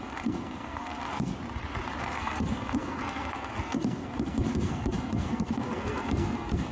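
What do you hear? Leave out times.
Kerala temple-festival fireworks (vedikkettu).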